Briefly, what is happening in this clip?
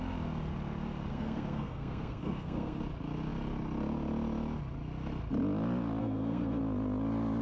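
KTM motorcycle engine running while riding, its pitch rising and falling again and again with the throttle.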